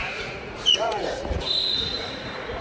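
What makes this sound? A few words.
basketball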